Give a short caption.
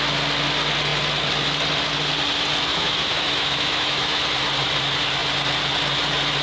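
UAZ off-roader's four-cylinder petrol engine and drivetrain running while driving through snow, heard from inside the cab.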